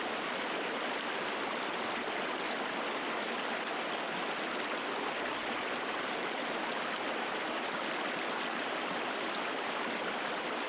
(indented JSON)
{
  "title": "Utena, Lithuania, at small dam",
  "date": "2021-12-06 16:50:00",
  "description": "Little river flowing through the park. Small natural dam. -10 degrees of Celsius - first colder day in this year. I just stand here and listen...Sennheiser Ambeo headset.",
  "latitude": "55.51",
  "longitude": "25.59",
  "altitude": "105",
  "timezone": "Europe/Vilnius"
}